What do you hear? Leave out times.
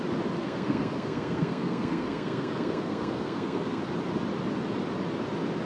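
Mountain stream rushing over rocks.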